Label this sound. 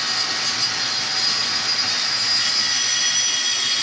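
rotary tool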